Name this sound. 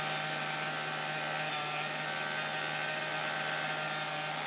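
rescue saw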